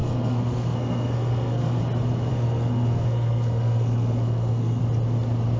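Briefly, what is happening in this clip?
Steady jet drone and airflow inside a Cessna Citation X's cabin in the climb after takeoff, with a strong low hum and a thin high whine from its rear-mounted Rolls-Royce AE3007 turbofans.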